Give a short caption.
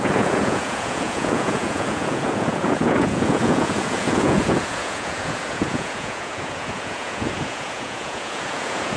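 Ocean surf washing onto a sandy beach, with wind buffeting the microphone.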